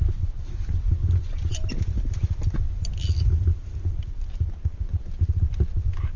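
Steady low rumbling on the microphone, with scattered clicks and clinks from a climber moving over rock; the clicks are busiest about two to three seconds in.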